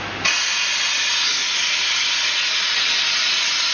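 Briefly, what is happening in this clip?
Compressed oxygen hissing from a cylinder through a hose into a plastic fish bag, inflating the bag around a koi before it is tied off for transport.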